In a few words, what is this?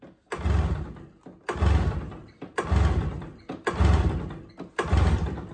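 snowmobile engine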